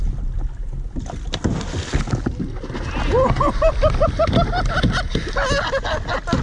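Water splashing and sloshing against the side of a kayak as a hooked king mackerel thrashes at the surface while it is landed. From about two and a half seconds in comes a run of short pitched chirps, several a second, each rising and falling.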